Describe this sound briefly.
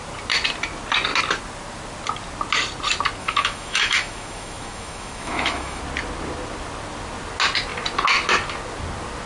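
A desk stapler handled and reloaded by hand: a string of sharp clicks and snaps in small clusters as it is opened, a strip of staples slotted into its magazine, and parts snapped back into place.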